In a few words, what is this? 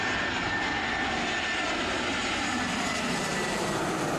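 jet airliner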